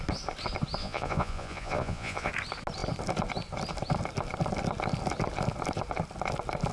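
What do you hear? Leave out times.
A few bird chirps over quiet.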